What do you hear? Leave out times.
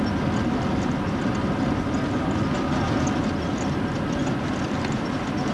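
Airliner cabin noise during the landing roll: a dense rumble from the wheels on the runway, with a steady engine hum through it. The noise slowly fades as the aircraft slows.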